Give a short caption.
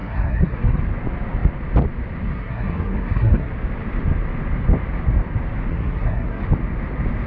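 Wind rushing over the microphone of a moving vehicle, over a steady low rumble, with frequent short knocks and buffets.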